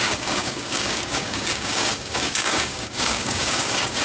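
Clothing and a tote bag rustling as a hoodie is pulled out and unfolded: several short rustles, the loudest about two and a half seconds in.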